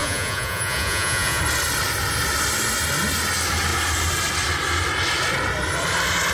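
Turbine-powered RC model jet flying overhead, its engine whine sweeping up and down in pitch as it manoeuvres.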